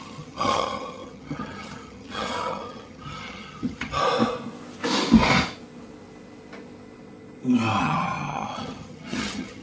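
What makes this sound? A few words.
breathing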